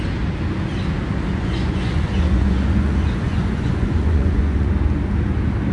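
Outdoor city ambience: a steady low rumble of background traffic, with a few faint, high bird chirps about one to two seconds in.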